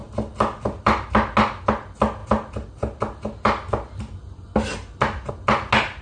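Chef's knife chopping garlic on a wooden cutting board: quick knocks about four a second, with a short pause about four seconds in.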